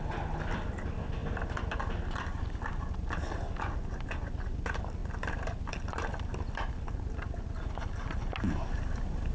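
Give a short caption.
Dog licking and chewing wet cat food out of a small tin can, a run of small clicks and smacks over a steady background noise.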